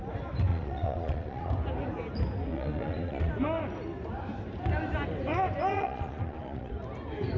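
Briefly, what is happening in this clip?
A basketball being dribbled and bouncing on a hardwood gym floor, under the voices of players and onlookers in a large gym.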